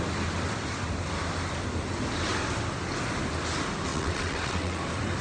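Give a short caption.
Steady rushing of water in a spa pool, with a low rumble underneath.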